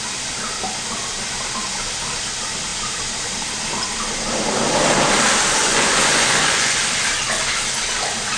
Walking Holme Urinals
The constantly flushing urinals. Walking Holme